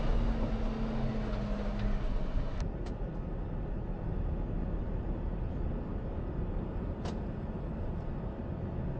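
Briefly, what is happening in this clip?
Tractor engine running steadily as heard inside the cab on the road.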